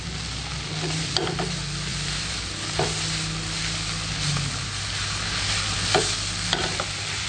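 Green chili mixture sizzling in hot oil in a pan while it is stirred. A utensil knocks and scrapes against the pan a few times.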